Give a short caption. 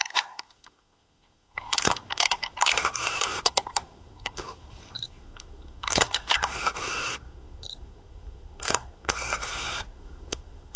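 Vintage mechanical film camera being operated.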